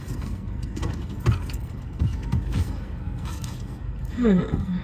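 Car engine idling, heard as a steady low rumble inside the cabin. A single sharp click comes about a second in, and near the end a short falling "mm" hum of a voice.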